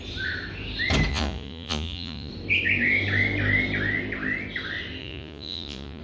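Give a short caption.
Birds chirping.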